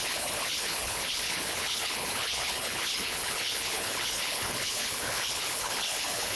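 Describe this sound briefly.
Soft-pack cigarette packing machine running at full speed: a loud, steady, fast mechanical clatter with a hiss, its rapid even rhythm the machine's packing cycle.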